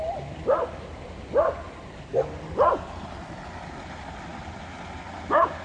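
A dog barking: four short barks in the first three seconds and one more near the end, over the steady sound of a creek running over rocks.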